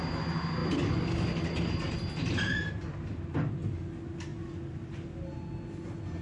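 Tatra KT8D5 tram running, with a steady low hum and several sharp knocks, and a short high squeal about two seconds in.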